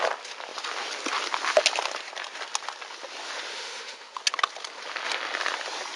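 Newfoundland puppies eating at the food bowl: an irregular run of crunching and clicking.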